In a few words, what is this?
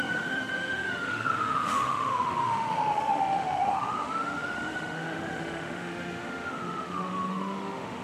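siren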